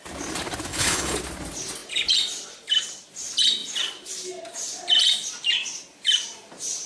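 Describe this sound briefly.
A flock of budgerigars chirping in short, quick calls and flapping their wings.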